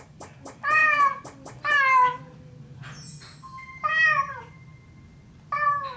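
Domestic cat meowing four times, each meow about half a second long and falling in pitch at its end. A run of light, quick clicks, about five a second, comes before and between the first two meows.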